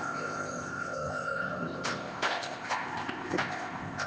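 Santiago Metro NS16 train standing at a station platform just after coming to a stop: a steady high whine cuts off about halfway, then a few sharp knocks over a low interior rumble.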